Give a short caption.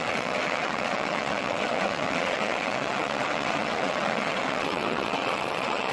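Steady rushing of a shallow river flowing over rocks.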